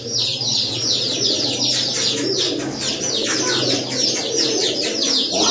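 Many birds chirping rapidly and without pause in short falling notes, with pigeons cooing low beneath.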